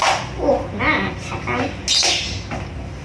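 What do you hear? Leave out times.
Plastic bowls and containers knocking and clattering as they are handled on a counter, in irregular sharp clicks, with a child's short wordless vocal sounds between them.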